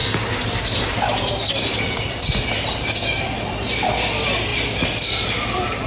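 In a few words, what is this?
bird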